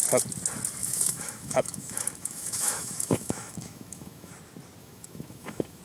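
English springer spaniel panting close to the microphone, with rapid rustling and clicks, for the first few seconds, then much quieter.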